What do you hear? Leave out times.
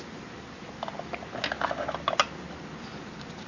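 Soft clicks and taps of fingers handling a miniature cardboard food box and a plastic toy refrigerator.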